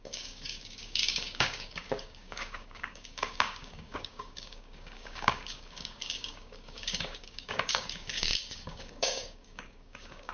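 Hard items clinking and knocking against each other as a cardboard box is unpacked by hand, with a few short bursts of rustling packaging.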